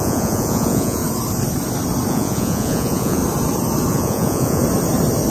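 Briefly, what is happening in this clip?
Handheld propane torch, its nozzle capped with a can to concentrate the heat, burning with a steady flame roar while it burns planting holes through woven weed-barrier fabric.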